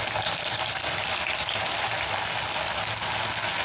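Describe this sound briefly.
Potato vadas sizzling and crackling in hot oil in a frying pan.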